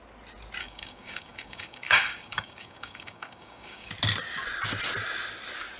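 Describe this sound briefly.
Small clicks and taps of a precision screwdriver driving the last bottom-cover screws into a laptop.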